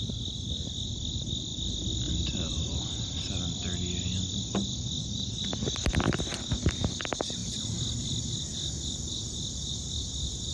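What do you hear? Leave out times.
A steady, rapidly pulsing chorus of crickets.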